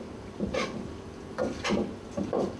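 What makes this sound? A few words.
wok ladle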